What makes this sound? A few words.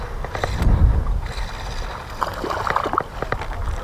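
wind noise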